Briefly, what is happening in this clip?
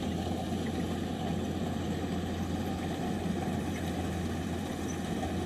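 Kubota combine harvester's diesel engine running steadily along with the machine's working noise.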